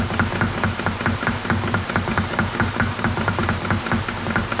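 Model Ringbom Stirling hot-air engine with a revolving cylinder running: a fast, even ticking of about six clicks a second over a low pulsing hum.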